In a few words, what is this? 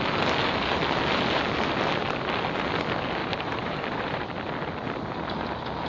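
wind noise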